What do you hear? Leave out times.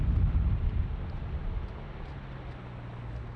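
Off-road 4x4 engine running as the vehicle works through a deep pit.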